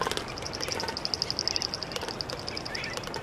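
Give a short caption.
Frigatebirds calling.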